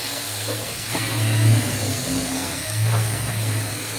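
Electric motor and plastic gearing of a LEGO Technic walking vehicle whirring, with a low hum that swells and fades twice under changing load, and a few faint clicks.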